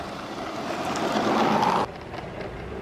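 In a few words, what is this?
skateboard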